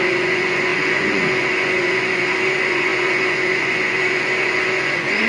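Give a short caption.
Electric blender blending ripe papaya with milk into juice.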